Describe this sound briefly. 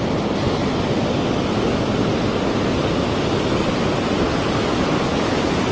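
Ocean surf breaking and washing up the beach.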